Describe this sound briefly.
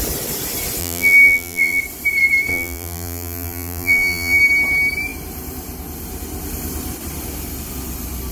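NJ Transit Comet V commuter train pulling into a station.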